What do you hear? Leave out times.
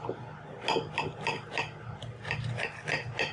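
Table knife sawing through a toasted grilled cheese sandwich on a plate, with a fork holding it.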